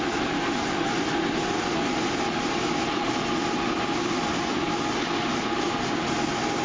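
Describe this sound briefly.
Workshop machinery running: a loud, unvarying hiss with a constant whine.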